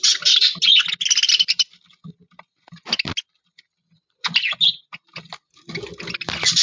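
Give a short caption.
A flock of budgerigars chattering.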